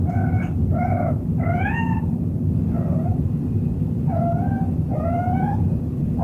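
Kittens chirping: about seven short, high mews, some rising in pitch, over a steady low background hum.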